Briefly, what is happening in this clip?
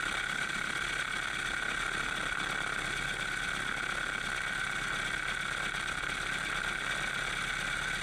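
Light aircraft's piston engine running at low, taxiing power with the propeller turning.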